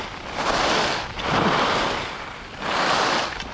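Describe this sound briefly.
Skis carving short turns down groomed packed-powder corduroy.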